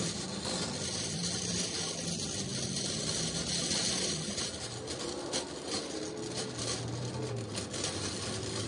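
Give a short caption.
Metal shopping cart rolling over asphalt: a steady rumbling of the hard plastic wheels on the rough pavement, with the wire basket rattling.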